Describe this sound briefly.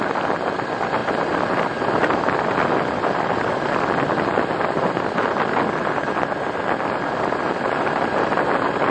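Steady noise of a vehicle driving along a gravel road, its tyres on the gravel mixed with the engine, and wind buffeting the microphone.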